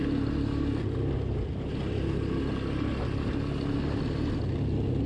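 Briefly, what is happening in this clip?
1985 Honda ATC 200M three-wheeler's single-cylinder four-stroke engine running under way, its pitch rising and falling several times as the rider works the throttle and gears.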